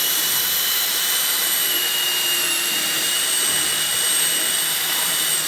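Mixer drill driving a hole saw through a solid wood door: a steady, loud motor whine that dips a little under load midway and falls in pitch near the end as the motor slows.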